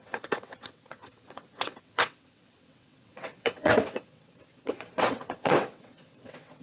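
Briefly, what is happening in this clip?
Small parts clicking in a clear plastic compartment organizer box as it is handled.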